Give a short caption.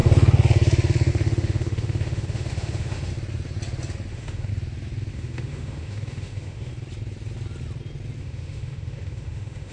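A passing engine.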